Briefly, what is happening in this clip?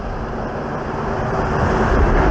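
A car driving past.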